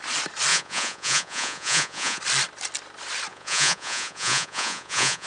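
Hand saw cutting through the wood of a tree stump, in quick, even back-and-forth strokes of about three a second.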